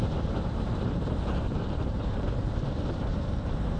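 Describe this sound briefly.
Steady wind rushing over the microphone of a camera riding along on a bicycle, a low, even rumble with no break.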